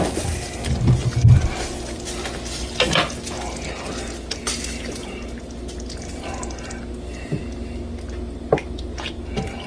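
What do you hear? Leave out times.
Scattered clinks and knocks of kitchen utensils and containers being handled around a frying pan of sauce.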